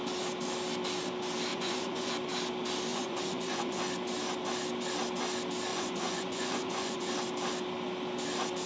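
Hobby spray booth's extraction fan running, a steady rush of air with a constant hum, while gloved hands rub and crinkle a wad of masking tape.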